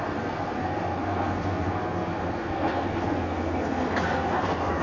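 Electric street tram running along its rails: a steady, loud rumble of wheels and running gear with a low hum.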